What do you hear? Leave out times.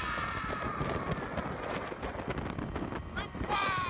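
A man's voice letting out a long, drawn-out call.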